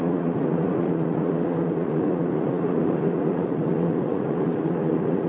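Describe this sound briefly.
Airplane cabin noise in flight.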